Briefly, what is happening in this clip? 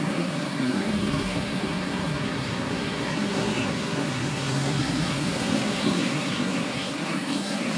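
Steady low outdoor background rumble, like distant traffic.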